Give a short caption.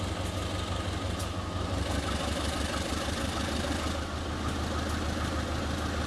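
Diesel engine of a CC 203 diesel-electric locomotive running during a pre-departure engine test, with a deep steady hum.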